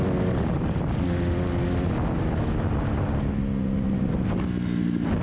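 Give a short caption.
Honda CRF150RB's 150cc four-stroke single-cylinder dirt-bike engine running under load while being ridden.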